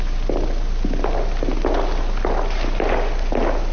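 Footsteps of a man walking at an even pace, roughly one step every 0.6 seconds and growing a little louder, over a low steady hum.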